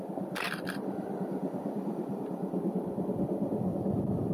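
Two camera shutter clicks in quick succession about half a second in, over a steady low rumble.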